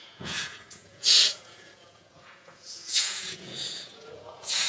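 A man breathing hard through a strenuous lifting set, with four sharp, noisy exhales at uneven gaps. The loudest comes a little over a second in.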